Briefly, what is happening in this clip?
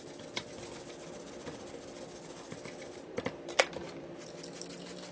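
A rusty steel axe head being handled and cleaned, with sharp knocks and clinks against the dish and tray. There are several stretches of high hissing from a trigger spray bottle of cleaner.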